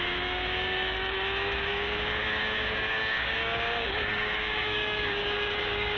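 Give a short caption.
600cc racing motorcycle engine running at high revs.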